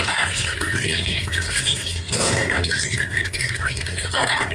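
Liquid dripping from a soaked plush toy: a few faint drops, the loudest about two and a half seconds in.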